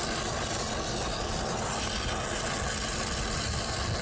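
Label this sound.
machine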